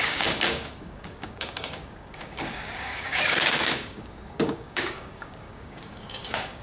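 Cordless drill running in two short bursts, driving the mounting bolt of a Wilwood brake caliper down over two thin shims: one burst of about a second at the start and a longer one of about a second and a half some two and a half seconds in. A few light metal clicks follow.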